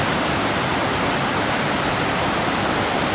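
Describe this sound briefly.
Waterfall and river rapids rushing: a steady, unbroken roar of white water.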